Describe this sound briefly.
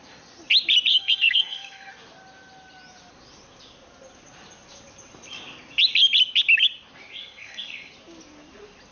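Red-whiskered bulbul singing.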